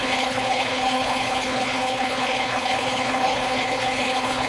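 Steady low electrical hum with a faint hiss from running workbench equipment, such as the fume extractor and soldering iron.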